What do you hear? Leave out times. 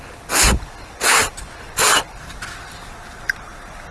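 Thumb spinning the flint wheel of a water-soaked Zippo lighter.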